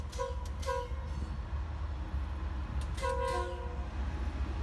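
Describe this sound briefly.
Norfolk Southern freight train passing close by, led by a DC-to-AC converted diesel locomotive.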